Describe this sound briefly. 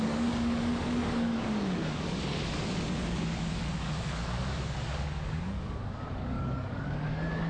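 Jet ski engine running under way, its pitch stepping up and down as the throttle is worked, dropping low mid-way.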